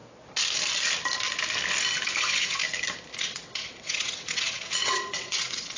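Spoon stirring and scraping through shrimp in a bowl: a run of wet scraping with small clicks against the bowl, starting just under half a second in, with one sharper clack about four and a half seconds in.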